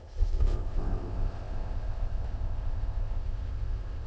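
JCB 3DX backhoe loader's diesel engine starting and settling within about a second into a steady idle. It starts with a new reverse-forward column switch fitted, which shows the worn old switch was the cause of the no-start.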